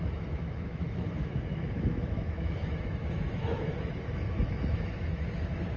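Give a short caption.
Container wagons of a long intermodal freight train rolling steadily past: a continuous rumble of steel wheels on the rails.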